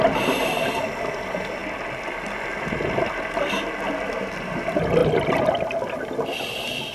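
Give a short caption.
A scuba diver breathing through a regulator, heard underwater.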